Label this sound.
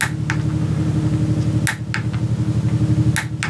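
torque wrench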